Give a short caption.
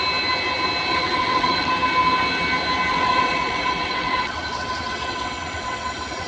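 WDG4 diesel-electric locomotive passing close and pulling away, its EMD two-stroke turbocharged engine giving a steady high turbocharger whine over the low rumble of wheels on rail.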